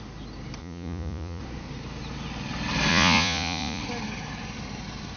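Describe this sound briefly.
Steady engine and road rumble heard from inside a moving car.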